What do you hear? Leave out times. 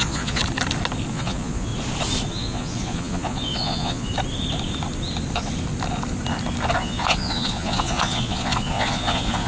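Stag beetles scrabbling in a clear plastic compartment case: irregular light clicks and scratches of their claws on the plastic, over a low outdoor rumble with faint high chirps.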